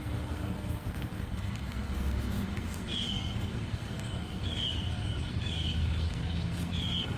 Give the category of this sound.
Soundscapes > Urban